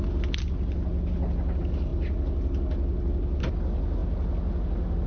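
Fishing boat's engine running steadily, a deep hum, with a few light knocks and clicks on board.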